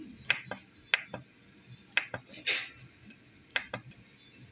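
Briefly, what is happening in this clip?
Small rotary encoder knob on an Arduino module clicking as a finger works it to step through a settings menu.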